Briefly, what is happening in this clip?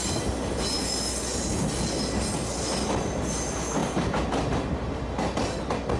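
Trolley train of the Sagano Scenic Railway running, with the clatter of its TR209 bogies over the rail joints.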